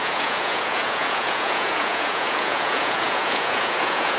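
Large crowd applauding steadily.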